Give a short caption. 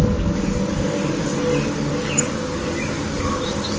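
Insects buzzing steadily, with short high chirps of small birds scattered through.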